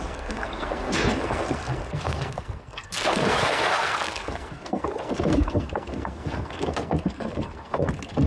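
Small boat on open water with a steady wind-and-water wash while a four-pronged grapnel anchor is handled. About three seconds in comes a loud splash lasting just over a second as the anchor goes over the side, then scattered knocks and clunks on the wooden boat.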